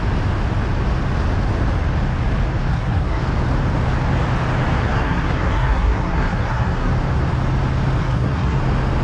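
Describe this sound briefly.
Honda Rebel 500's parallel-twin engine under way at a steady cruise, with heavy road and wind noise.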